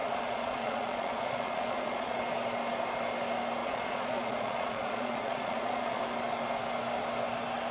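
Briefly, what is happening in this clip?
Hand-held hair dryer running steadily on one setting, a constant airflow rush with a steady hum, blowing over a craft board to dry freshly applied paste.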